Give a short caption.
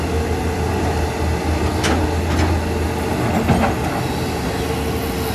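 Crawler bulldozer's diesel engine running steadily under work.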